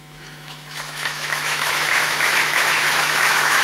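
Large audience applauding, starting about a second in and building to steady clapping.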